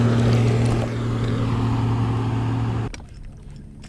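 Boat motor running with a steady low hum that cuts off abruptly about three seconds in.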